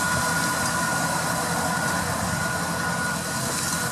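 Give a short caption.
McCormick MC105 tractor's diesel engine running steadily as it works down the hayfield pulling a PTO-driven hay tedder, with a thin, steady high whine over the engine note.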